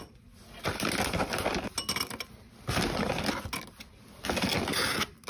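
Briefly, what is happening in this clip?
Chocolate granola clusters crumbled by hand and dropped into a glass bowl of yogurt.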